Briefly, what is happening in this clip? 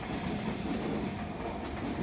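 Sotetsu 9000 series electric train passing over a level crossing. It grows louder as it approaches.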